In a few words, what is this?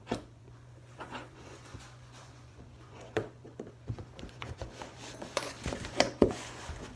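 cardboard box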